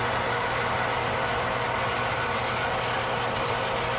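Old, rusty well pump running steadily with a rattling mechanical hum while it builds pressure in the tank, then shutting off abruptly near the end as the pressure switch cuts it out.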